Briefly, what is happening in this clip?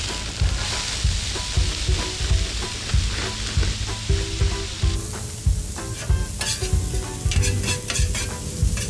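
Food frying on the hot steel plate of a 36-inch Blackstone gas griddle: broccoli florets and marinated chicken breasts sizzling with a steady hiss. Two long stretches of clicking and scraping come from a metal spatula working on the griddle plate.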